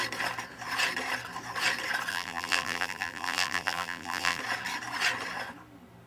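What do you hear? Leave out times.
3D-printed plastic quick-return mechanism being turned by hand.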